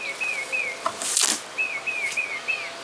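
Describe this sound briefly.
A bird calling over and over, faint, in quick runs of three to five short chirps.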